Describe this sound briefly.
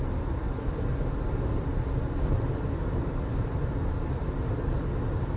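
Car being driven, the engine humming steadily under an even, low rumble of tyres on the road.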